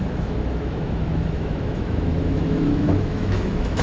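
Steady city street traffic: a low rumble with an engine hum.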